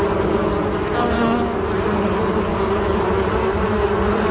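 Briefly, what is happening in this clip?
Honeybees buzzing at a hive entrance: a steady, continuous drone of many wingbeats as bees fly in and out.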